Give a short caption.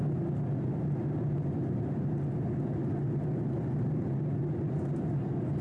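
Steady cabin noise inside a Boeing 787-8 airliner in flight: a constant low drone of the engines and the airflow over the fuselage, with no change in pitch or loudness.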